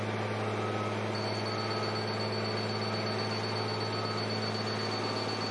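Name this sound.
truck engine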